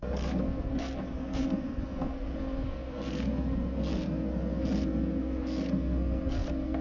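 Hand socket ratchet tightening the bolt of a new hull anode, clicking in short bursts about every two-thirds of a second, over a steady low hum.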